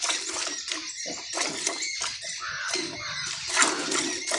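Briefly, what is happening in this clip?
Hand-milking of a cow.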